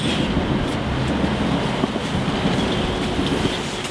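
Steady outdoor street noise: a low rumble with wind buffeting the camera microphone.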